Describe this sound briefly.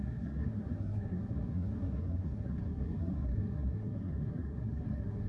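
Boeing 737-800's CFM56-7B turbofan engines at takeoff thrust on the takeoff roll, heard from inside the cabin.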